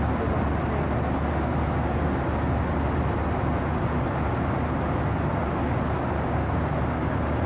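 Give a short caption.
Airliner cabin noise: the steady low drone of the jet engines and airflow heard from inside the passenger cabin, unchanging throughout.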